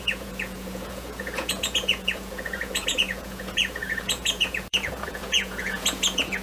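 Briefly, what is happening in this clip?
Mechanical singing-bird automaton in a c.1870 carriage clock.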